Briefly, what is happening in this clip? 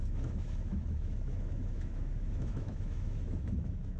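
Steady low rumble of a sport-fishing boat, with wind buffeting the microphone and water churning at the stern.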